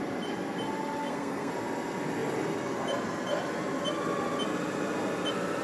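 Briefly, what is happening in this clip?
Spindle of a 2007 Haas TM-2 CNC vertical mill running with no cutting load. It speeds up from about 1,700 to 2,400 RPM as a steady whir that grows slightly louder.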